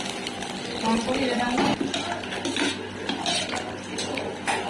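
Metal clanks and scrapes as a spoon scrapes the last of the seasoning from an iron kadai into an aluminium pot of kanji and knocks against the metal, about five sharp knocks spread across a few seconds.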